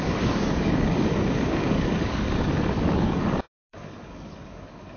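Loud, steady rumbling noise, wind buffeting a phone's microphone outdoors. It cuts off abruptly a little past three and a half seconds, and after a short gap a much quieter outdoor background hum follows.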